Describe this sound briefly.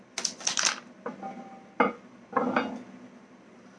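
Plastic bag and plastic wrap crinkling, rustling and tearing as they are pulled and peeled off a freshly cured micarta slab, with a few louder knocks as the slab is handled. A faint steady hum runs underneath.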